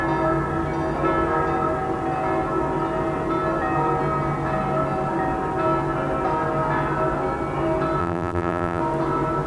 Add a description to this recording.
Combination of Bells ringing on a Sunday at noon